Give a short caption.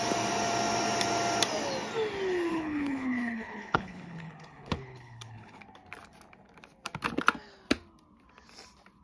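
Upright bagless vacuum cleaner running on carpet.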